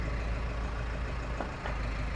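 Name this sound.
tractor engine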